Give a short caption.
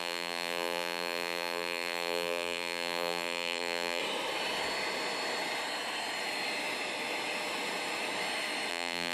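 Handheld vacuum cleaner running steadily with a high motor whine, its crevice nozzle held against a cat's coat to suck up loose fur during brushing.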